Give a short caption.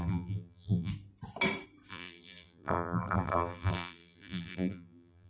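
Metal ladle clinking and scraping against a steel pot and a porcelain bowl as cooked chickpeas are spooned out: a run of sharp clinks.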